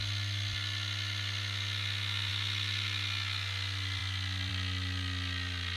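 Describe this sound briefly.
Homemade transistor pulse motor's rotor spinning at about 6,000 rpm, a steady, loud buzzing whir.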